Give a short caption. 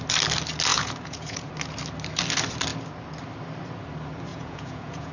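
A baseball card pack's wrapper being torn open and the cards handled.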